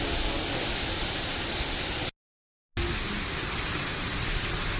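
Steady rush of a tall waterfall pouring into its plunge pool. The sound drops out completely for about half a second just before halfway, then comes back unchanged.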